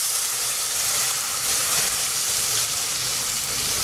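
Wet ground tomato masala paste sizzling in hot oil in a kadai: a steady, loud hiss that starts suddenly as the paste goes in.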